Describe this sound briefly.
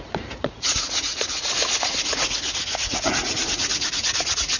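Several sharp clicks.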